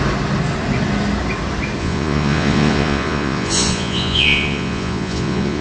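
Red-whiskered bulbul giving a short call about four seconds in that steps down in pitch, with a few faint chips earlier, over a steady low background rumble.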